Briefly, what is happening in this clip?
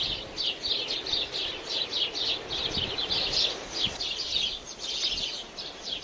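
Small birds chirping in a continuous, rapid chatter of many short chirps.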